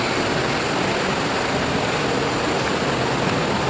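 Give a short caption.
Steady, even rushing noise of a waterfall, with no breaks.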